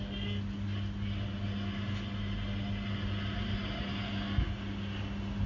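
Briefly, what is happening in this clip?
Coin-operated kiddie ride shaped as a bus running: its electric drive motor gives a steady, even hum.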